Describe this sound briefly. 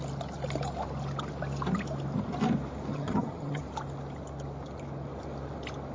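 Seawater sloshing and splashing as a plastic tub is tipped out into a rocky tide pool to release a bigfin reef squid.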